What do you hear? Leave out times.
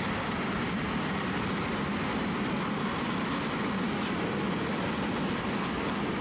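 Open-top wagons of a PKP Cargo freight train rolling past, their steel wheels making a loud, steady rolling noise on the rails.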